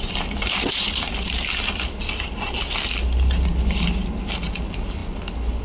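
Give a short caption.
Saree fabric rustling as sarees are unfolded and spread out by hand on a pile of cloth.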